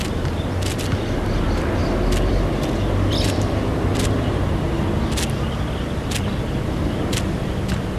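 Outdoor ambience: a steady low rumble with sharp, irregular ticks about once a second.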